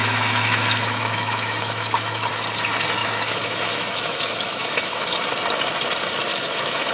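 Oysters, tomato and lettuce frying in a pan on a camp stove: a steady sizzling hiss with small scattered pops.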